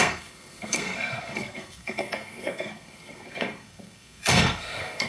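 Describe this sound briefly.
Hand tools knocking on a door's metal hinge.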